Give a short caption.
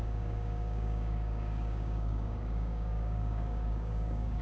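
Cat 306 mini excavator running under load while digging, heard from the cab: a steady diesel drone with the whine of the hydraulics.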